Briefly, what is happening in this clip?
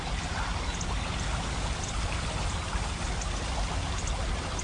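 A river's rapids run with a steady rush, while autumn insects chirp in a fast, even high-pitched pulse.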